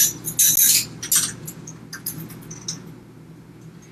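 Measuring spoon scraping and clinking as ground pumpkin spice is scooped from a small jar and tipped into a glass mixing bowl: a few quick scrapes and clinks in the first second and a half, then a few faint ticks.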